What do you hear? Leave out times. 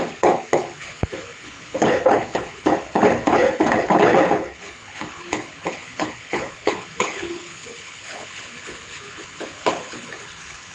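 A metal spatula stirring and mashing boiled potato into vegetable stuffing in a metal pan, with many quick scrapes and taps against the pan. Under it, a steady sizzle of frying over full flame.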